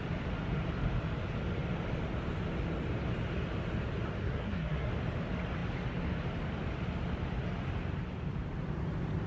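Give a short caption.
Steady low rumble of wind on the microphone by a river.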